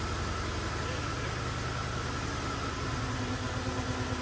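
Engine of a 1994 Chevrolet S10 pickup idling steadily after five years of sitting uncovered, its beat becoming more distinct about three and a half seconds in.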